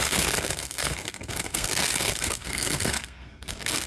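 Clear plastic packaging crinkling and crackling as hands pull at and open the bag around a bundle of small drill bags. The crackling stops about three seconds in, with one brief rustle near the end.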